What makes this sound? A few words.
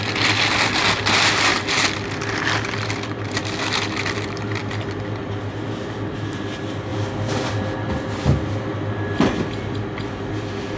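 plastic bag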